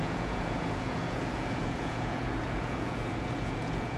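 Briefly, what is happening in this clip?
Bombardier Dash 8 Q400 twin-turboprop airliner landing: a steady rushing engine and propeller noise with a faint, even whine.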